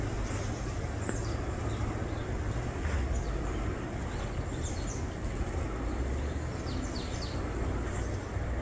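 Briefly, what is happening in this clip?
Outdoor ambience: a steady low rumble, such as wind on the microphone or distant traffic, with a few faint, short bird chirps scattered through it.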